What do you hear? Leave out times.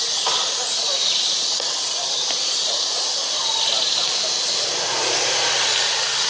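Forest ambience: a steady high hiss of insects.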